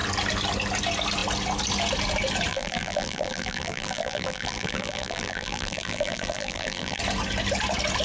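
Water gushing steadily from a canister filter's PVC return pipe and splashing onto the aquarium's surface: the filter is primed and flowing well again after cleaning.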